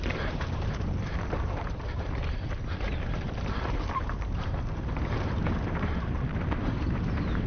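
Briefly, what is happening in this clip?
Downhill mountain bike running fast over a rough dirt trail, heard from a camera on the rider. Short knocks and rattles of tyres and bike over rocks come first.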